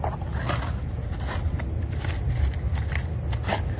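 Light, irregular clicks, taps and rustles of a small box and small objects being handled in the hands.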